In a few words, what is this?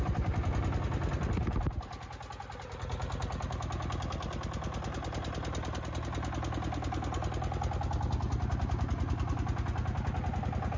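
truck engine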